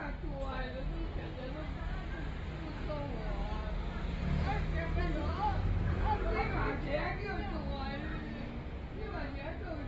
No., Section, Míngdēng Rd, New Taipei City - Drinking
13 November 2012, 18:02